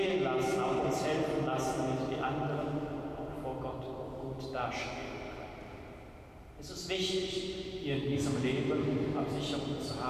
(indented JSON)
{
  "title": "Altenberger Dom - church service",
  "date": "2010-08-11 19:05:00",
  "description": "evening church service at altenberger dom. the priest talks about insurances, old-age plans and eternity. it's a bit confused...",
  "latitude": "51.06",
  "longitude": "7.13",
  "altitude": "102",
  "timezone": "Europe/Berlin"
}